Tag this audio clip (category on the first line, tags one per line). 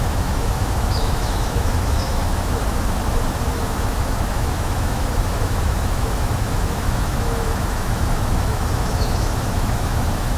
Soundscapes > Nature
raspberry-pi
phenological-recording
field-recording
alice-holt-forest
weather-data
artistic-intervention
natural-soundscape
Dendrophone
data-to-sound
modified-soundscape
nature
sound-installation
soundscape